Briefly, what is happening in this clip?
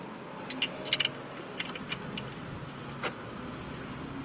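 Steel combination wrench clinking on the exhaust valve's adjuster lock nut and rocker arm of a GY6 150cc scooter engine as the nut is worked loose.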